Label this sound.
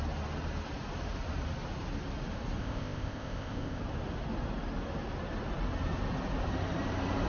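road traffic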